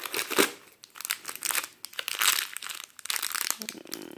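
A clear plastic sachet of loose-leaf herbal tea crinkling as it is pulled out of a cardboard advent-calendar compartment and handled, with a sharp tap about half a second in.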